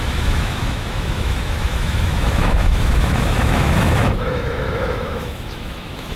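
Wind buffeting the microphone as a steady low rumble, swelling in a gust about two and a half to three and a half seconds in, then dropping away suddenly.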